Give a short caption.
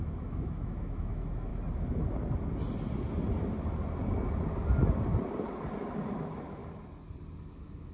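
Two coupled Chiltern Railways Class 168 diesel multiple units running along the platform.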